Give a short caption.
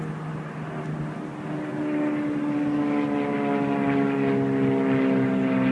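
Drone of a passing engine, most likely a propeller airplane overhead.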